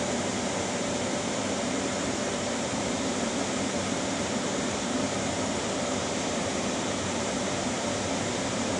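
C6 Corvette electric coolant fan running steadily at 75% PWM duty cycle: an even rush of air with a faint constant hum.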